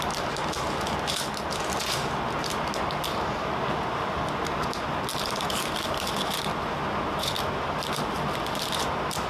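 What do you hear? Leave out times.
Small plastic bags of round diamond-painting drills crinkling and rattling as they are handled and laid down on a tabletop. The clicks come irregularly throughout, over a steady background hiss.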